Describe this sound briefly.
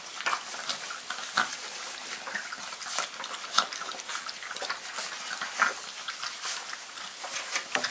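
A litter of golden retriever puppies eating from a steel bowl and scrambling about on wood shavings: many small irregular clicks, taps and scuffles.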